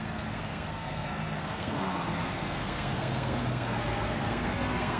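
Steady city street traffic noise, with the low hum of vehicle engines passing; it grows slightly louder about one and a half seconds in.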